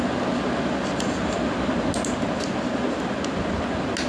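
A few sharp computer keyboard and mouse clicks, one near the start, a pair about two seconds in and one just after four seconds, over a steady background hiss.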